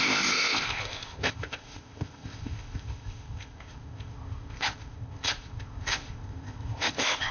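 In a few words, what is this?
shovel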